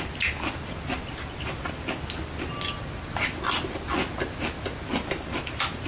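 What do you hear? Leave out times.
Close-up chewing of a raw Thai salad of bean sprouts, cucumber, tomato and tofu in peanut dressing: soft wet crunches and mouth clicks, with a few sharper crunches scattered through.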